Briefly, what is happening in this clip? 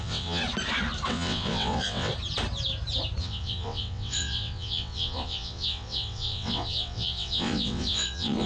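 Chicks peeping.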